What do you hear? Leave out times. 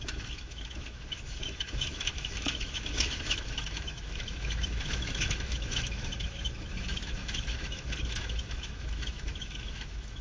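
Vehicle cabin noise while driving on an unpaved gravel road: a steady low engine and road rumble with tyre noise, and frequent small clicks and knocks throughout as the vehicle jolts over the stones.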